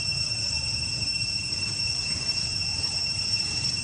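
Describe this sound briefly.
Insects droning steadily at one high, even pitch, over a low background rumble.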